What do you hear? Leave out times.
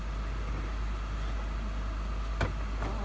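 Garbage truck engine running with a steady deep rumble, with a handful of short sharp knocks and clanks scattered through it.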